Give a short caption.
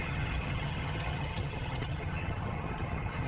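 Steady low rumble of road and engine noise inside the cabin of a moving Mercedes-Benz car.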